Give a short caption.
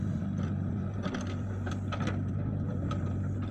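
Hitachi mini excavator's diesel engine running steadily under working load, with frequent metallic clanks and rattles from the bucket, arm and tracks as it works the soil.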